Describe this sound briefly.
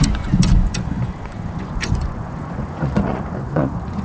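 Scattered clicks and knocks of gear being handled in a fishing kayak, over a steady low rumble.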